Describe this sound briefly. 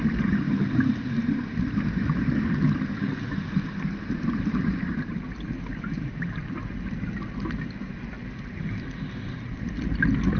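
Scuba diver's regulator breathing heard underwater through a GoPro housing.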